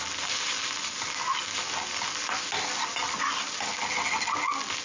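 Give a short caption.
Metal spatula scraping and clicking against a stainless steel wok as crumbled scrambled eggs are stir-fried and tossed with seasoning, over a light sizzle of hot oil.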